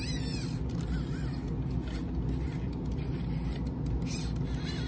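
The gear train in the freshly repaired front leg and hip joint of a Sony aibo ERS-1000 robot dog whirs as the leg is pushed back and forth by hand. It gives a few short whines that rise and fall in pitch, clustered near the start and again near the end, over a steady low hum.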